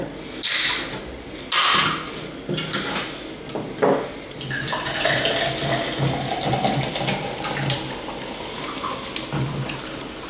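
An aluminium can of Fanta orange soda opened by its pull tab, with two sharp hisses about a second apart, then a knock, then the soda poured into a glass, a steady pouring and fizzing of the carbonated drink that runs on for several seconds.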